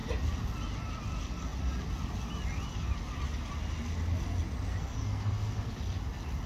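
Steady low rumble of wind buffeting the microphone, with a few faint bird chirps.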